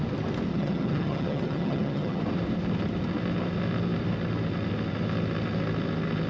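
Vehicle running down the highway: a steady engine drone over road noise, with a low hum coming through more clearly about two and a half seconds in.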